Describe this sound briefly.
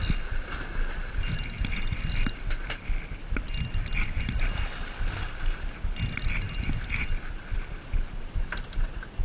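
Wind buffeting the microphone and water slapping against a drifting small boat's hull, with the faint gear whir and clicks of a spinning reel being cranked.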